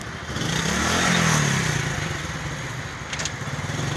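A motor vehicle's engine passes close by, growing louder to a peak about one and a half seconds in and then fading, over the steady hum of road traffic.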